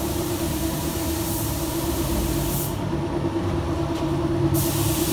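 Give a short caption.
Compressed-air spray gun spraying primer.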